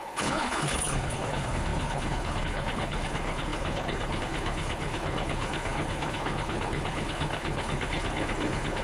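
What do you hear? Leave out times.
The diesel engine of a 2001 city bus idling steadily with a low, even throb, heard from inside the bus while it waits to depart.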